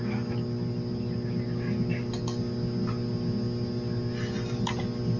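Steady low electrical hum, with three sharp clicks of a computer mouse button spread about two and a half seconds apart: near the start, about halfway through and near the end.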